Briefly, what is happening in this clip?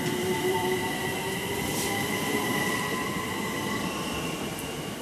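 London Overground Class 378 Electrostar electric train pulling out and accelerating away, its traction motors whining in several tones that slowly rise in pitch over the rumble of wheels on rail. The sound fades as the train leaves.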